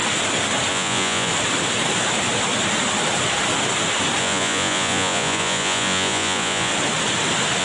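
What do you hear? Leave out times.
Steady, even rush of a waterfall, with water cascading over rocks close by.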